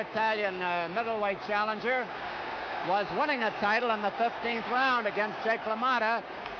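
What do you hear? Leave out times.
The original American television commentary on the fight: a man talking steadily, fainter than a voiceover would be, over a steady murmur of the arena crowd.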